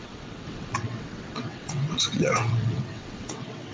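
A few scattered, sharp computer-mouse clicks as pages of a PDF are flipped back, with a short low vocal hum a little past halfway.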